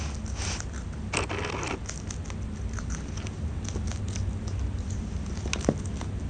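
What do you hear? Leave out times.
Hamster nibbling and crunching a piece of yellow bell pepper: scattered small crisp clicks and short crunchy bursts over a steady low background hum.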